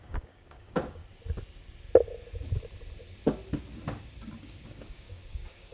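Soft handling noise from an electric guitar plugged into a tube amp: scattered light clicks and knocks with a faint low hum, and a string note ringing faintly for a moment about two seconds in.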